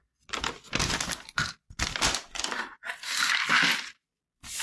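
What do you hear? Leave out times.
Paper instruction sheet being unfolded and handled, crinkling and rustling in several bursts.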